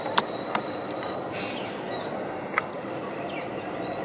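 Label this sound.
birds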